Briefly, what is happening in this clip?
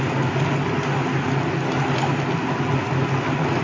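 Sugar syrup with dates, cashews and raisins boiling hard in a kadai over a gas flame turned up high: a steady bubbling.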